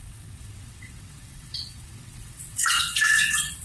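Sparkling mineral water poured from the bottle, splashing into a cut-glass dish in a short run of splashes starting about three seconds in.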